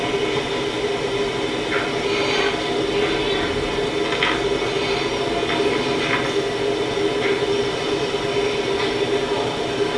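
Steady low hum with room noise, played back through a TV's speaker, with a few faint soft rustles and taps of hands handling the snake and syringe.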